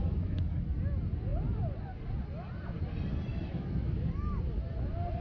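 Roller coaster train climbing a chain lift hill, heard from on board as a steady low rumble. Short high voices call out above it now and then.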